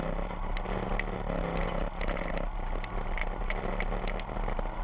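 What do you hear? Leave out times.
Chrysler VG Valiant's engine heard from inside the cabin.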